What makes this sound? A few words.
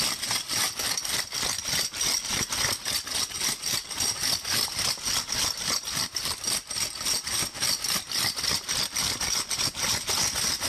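bottle caps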